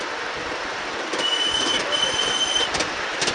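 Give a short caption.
Ride-on miniature railway train running along its track, heard from aboard, its wheels clicking over the rails.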